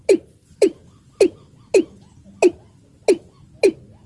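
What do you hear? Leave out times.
Male watercock (cúm núm) calling.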